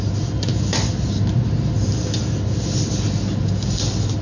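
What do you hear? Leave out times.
Scattered sharp clicks and taps of the plastic display assembly and hinge cover of an ASUS ZenBook UX425 laptop being handled and pressed into place.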